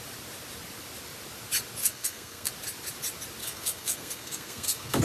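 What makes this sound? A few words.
paintbrush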